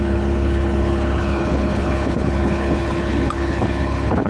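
Motorboat engine running at a steady cruising speed, a constant drone.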